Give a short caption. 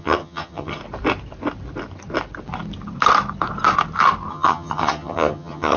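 Dry, layered grey clay being bitten and chewed, a dense irregular stream of sharp crunches and crackles.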